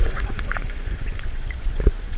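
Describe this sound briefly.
Sea water sloshing and gurgling around a camera held at the surface while snorkelling, muffled as it dips under and comes back up. Several sudden splashes break through.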